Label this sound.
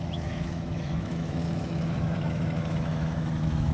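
ultralight aircraft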